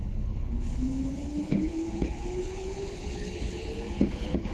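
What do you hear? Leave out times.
Nose Electric Railway Series 5100 electric train (ex-Hankyu 5100) pulling away from a standstill.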